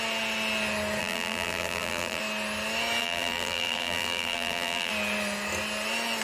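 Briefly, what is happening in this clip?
Electric hand mixer running steadily, its beaters churning flour into Nutella batter in a glass bowl.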